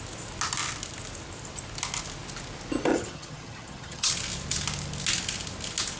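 Salt and pepper being put on raw turkey wings: sparse, irregular faint clicks and crackles.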